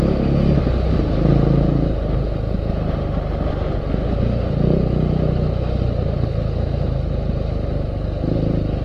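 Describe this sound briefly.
KTM 530 EXC's single-cylinder four-stroke engine under way on a rough gravel track, its note rising and falling with the throttle, with stones clattering under the tyres.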